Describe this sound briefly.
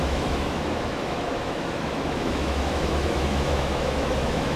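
Steady rushing air and low motor hum of restoration drying equipment, centrifugal air movers and dehumidifiers running to dry out a flooded building.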